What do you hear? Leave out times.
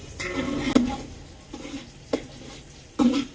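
Sliced onions sizzling in hot ghee in a large aluminium pot, being fried toward brown while a steel ladle stirs them.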